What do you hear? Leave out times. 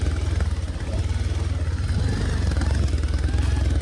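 Bajaj Pulsar 220F motorcycle's single-cylinder engine running under way, with a steady low exhaust note.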